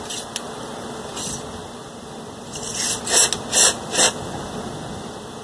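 Short hissing squirts of aerosol freeze spray, about four quick ones a little past the middle and fainter ones earlier. The spray chills circuit-board parts one at a time to find a heat-sensitive faulty component.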